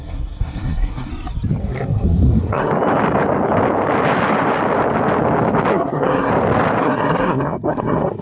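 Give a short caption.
Wind buffeting an outdoor microphone: a steady, rough rushing noise.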